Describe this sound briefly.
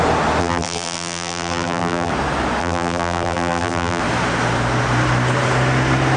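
Road traffic: heavy vehicle engines running close by.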